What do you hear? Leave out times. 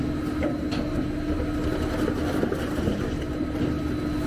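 Moving-hopper plastic shredder with a 37 kW motor running while it shreds PP woven bags and raffia: a loud, continuous machine noise with a steady hum, and occasional brief ticks.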